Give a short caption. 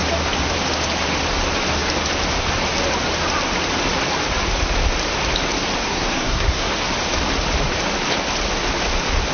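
Heavy tropical rain pouring steadily onto grass and puddled ground, an even dense hiss.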